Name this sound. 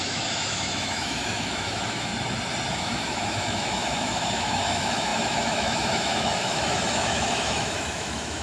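truck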